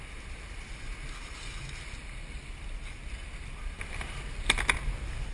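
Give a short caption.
Wind buffeting the microphone and water moving around a drifting kayak, a steady low rumble.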